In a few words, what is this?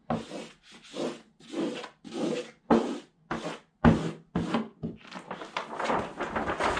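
squeegee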